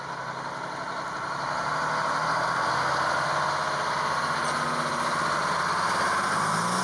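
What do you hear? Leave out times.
Vintage fire engines' engines running as the trucks pull out and drive past one by one.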